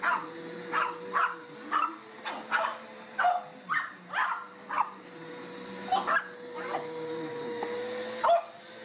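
An upright vacuum cleaner running with a steady motor hum while a dog barks at it over and over, about two barks a second, pausing briefly in the second half.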